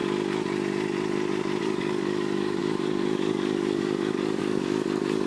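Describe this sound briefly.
Kawasaki ZXR250 sportbike engine, freshly rebuilt, idling steadily through its silver slip-on exhaust silencer.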